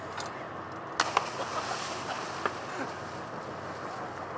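Sea water rushing and churning close alongside a lifeboat, a steady wash of noise, with two sharp knocks a little over a second in and a smaller one a moment later.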